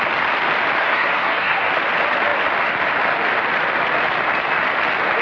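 Studio audience applauding steadily, a dense even clapping that holds at one level throughout.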